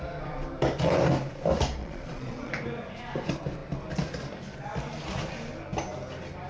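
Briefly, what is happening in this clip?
A cardboard shipping case of trading-card boxes being opened by hand: scattered knocks and scrapes of cardboard.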